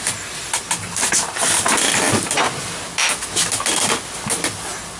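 Hands handling parts and tools at the lawn mower: a string of irregular clicks, taps and short rustles.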